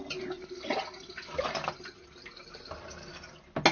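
Water draining through a plastic funnel into the bunghole of a small oak barrel, trickling and splashing unevenly, as the new barrel is filled with cold water to swell its staves. A sharp knock comes near the end.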